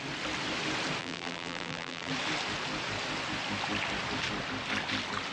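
Sea water washing and lapping around a tidal sandbar as the tide comes in, a steady rushing noise, with a low, even throb beneath it.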